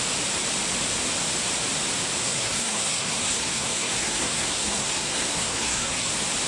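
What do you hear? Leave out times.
Waterfall rushing: a steady, even hiss of falling water.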